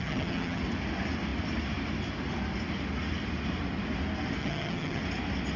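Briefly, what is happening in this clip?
A freight train of covered sliding-wall wagons rolling steadily past, a continuous rumble of steel wheels on rail.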